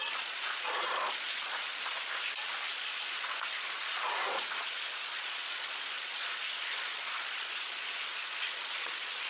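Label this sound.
gas lantern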